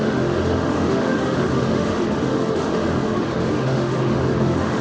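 Steady low mechanical hum with an even rushing noise behind it, the background drone of a supermarket's machinery.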